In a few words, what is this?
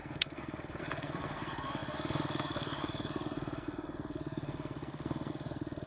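motorcycle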